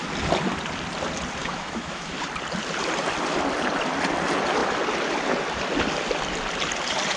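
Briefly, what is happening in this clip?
Sea waves washing ashore: a steady hiss of surf, with a few faint small knocks.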